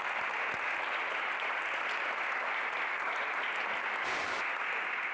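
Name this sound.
applause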